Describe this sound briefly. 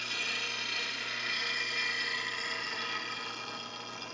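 Bench grinder running with a steady hum while the steel of a bowl gouge is ground on the wheel, swept side to side in a sharpening jig for a fingernail grind.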